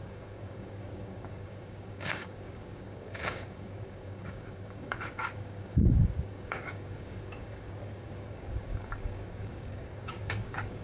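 Kitchen knife cutting red onion on a plastic cutting board: scattered sharp taps of the blade meeting the board, with one duller, louder thud about five and a half seconds in and a few light clicks near the end. A faint steady hum runs underneath.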